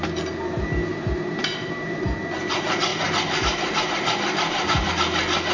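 A rasp drawn back and forth over a red-hot steel knife blank, hot-rasping the blade to straighten it. The rasping starts about two and a half seconds in and goes on as a quick, even scraping rhythm.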